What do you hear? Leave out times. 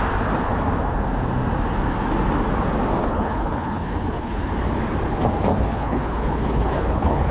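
City street traffic: car engines and tyres on the road as a steady hum.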